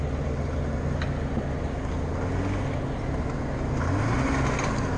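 Jeep Wrangler engine running at low revs as it crawls up a dirt rut. About four seconds in, the tyres on the dirt and the engine get louder as it climbs harder.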